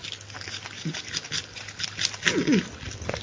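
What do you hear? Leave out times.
A North American porcupine making short whining calls that fall in pitch, about five of them.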